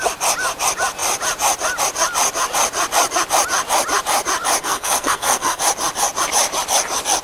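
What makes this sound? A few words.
hand saw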